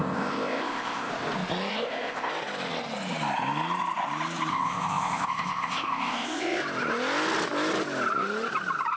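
Drift car sliding sideways in circles, its engine revs rising and falling over and over as the throttle is worked, and its rear tyres squealing steadily, loudest from about three and a half seconds in.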